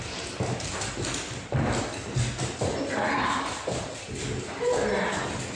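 Footsteps and a dog's claws clicking on a hardwood floor as a person walks a dog on a leash, with a louder thump about one and a half seconds in.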